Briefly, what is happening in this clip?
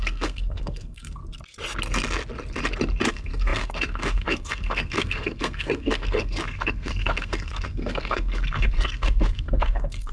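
Close-miked eating sounds: chewing and crunching of sauced fried chicken and black bean sauce noodles.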